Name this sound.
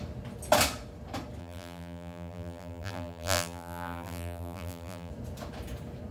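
kitchen utensils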